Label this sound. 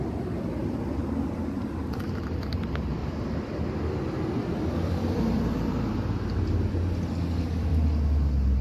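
engine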